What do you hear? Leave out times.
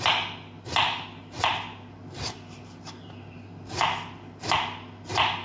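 Kitchen knife slicing a peeled vegetable into rounds on a wooden cutting board, each cut ending in a sharp knock of the blade on the board.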